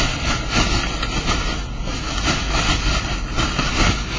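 Bubble wrap crinkling and rustling as it is pulled off a plastic headphone stand: a steady crackle of many small ticks.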